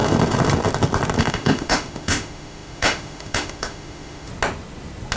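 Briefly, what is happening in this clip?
E-liquid burning off a rolled stainless-steel mesh wick set alight with a lighter.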